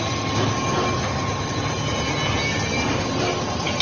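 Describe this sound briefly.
Steady drone of heavy machine-shop machinery running.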